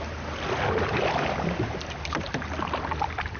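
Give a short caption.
Kayak paddling: a double-bladed paddle dipping and pulling through river water, with splashing and water sloshing against the hull in an irregular rhythm of strokes.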